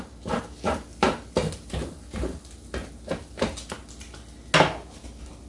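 A utensil stirring a ground-meat, corn and rice mixture in a skillet: a run of scrapes and light knocks against the pan, about two to three a second, with a louder knock about four and a half seconds in, then it stops.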